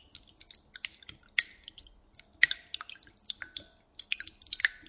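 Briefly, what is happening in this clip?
Wire whisk beating raw eggs in a glass measuring jug.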